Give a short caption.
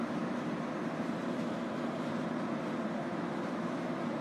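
Montreal Metro Azur (MPM-10) rubber-tyred subway train running at speed through the tunnel, heard from inside the car: a steady, loud rumble of the running gear with a low hum beneath it.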